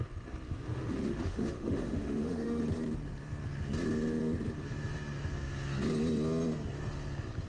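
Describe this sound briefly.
Yamaha YZ250X two-stroke dirt bike engine revving up and backing off over and over, its pitch climbing with each burst of throttle.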